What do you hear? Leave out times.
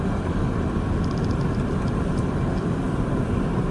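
Steady drone of a car driving at speed, engine and tyre noise heard from inside the moving vehicle.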